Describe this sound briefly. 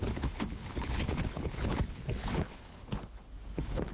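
Wind rushing and buffeting against the microphone of a fast-flying FPV drone's camera, in uneven gusts with a heavy low rumble.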